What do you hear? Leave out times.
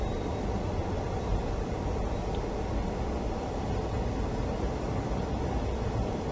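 Steady low rumble of a car driving on wet streets, heard from inside the cabin: engine and tyre noise with no distinct events.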